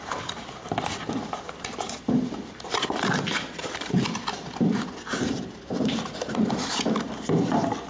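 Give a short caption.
Handling noise from unboxing: a small cardboard box and its insert rubbing, scraping and flapping in the hands, with sharp knocks as the scope and packaging are set on a wooden table.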